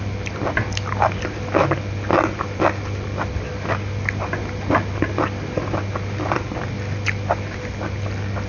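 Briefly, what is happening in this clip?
Close-miked chewing and mouth sounds of a person eating rice and paneer curry by hand.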